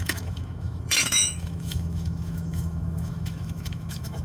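Side cutters snipping a plastic cable tie with a sharp click, then a loud metallic clink with a brief ring about half a second in, followed by light knocks as the cast-iron brake caliper is handled.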